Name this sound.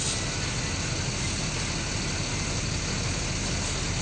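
bus engine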